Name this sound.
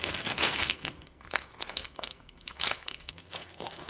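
banana leaf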